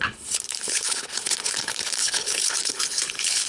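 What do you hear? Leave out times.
Foil trading-card booster pack wrapper crinkling and tearing as it is worked open by hand after an incomplete scissor cut: a dense, irregular run of small crackles.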